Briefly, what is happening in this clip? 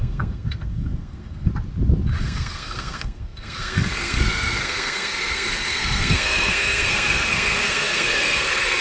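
Cordless drill boring through a truck's brake dust shield for a rivet: a short burst, a brief stop.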